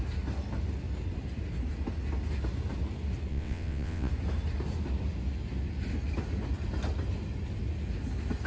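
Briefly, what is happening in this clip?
Laden grain hopper wagons of a broad-gauge freight train rolling past close by: a steady, loud low rumble with wheel clatter and occasional sharp clicks.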